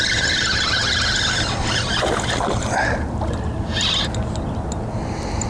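Spinning reel (Daiwa Fuego LT 3000) being cranked, its gears whirring for about two seconds. A couple of brief swishes follow as the rod is cast, over a steady low hum.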